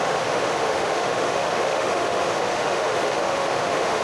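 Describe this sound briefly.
Electric potter's wheel running steadily with a low hum while wet, slip-covered hands squish and slide over the spinning clay pot to smooth its walls.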